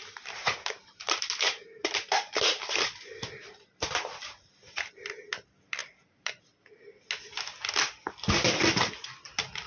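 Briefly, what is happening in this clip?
Handling of a spring-powered airsoft AK rifle: irregular clicks, knocks and rattles of its plastic parts and magazine, mixed with rustling, in busy clusters with short pauses between them.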